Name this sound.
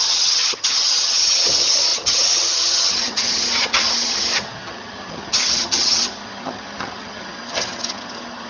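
spray gun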